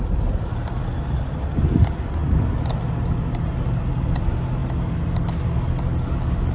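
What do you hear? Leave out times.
Car driving slowly along a farm track, heard from inside the cabin: a steady low engine and tyre rumble.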